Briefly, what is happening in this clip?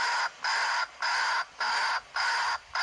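Waterhen calling.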